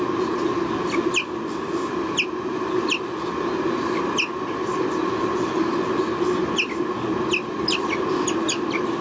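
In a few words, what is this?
bird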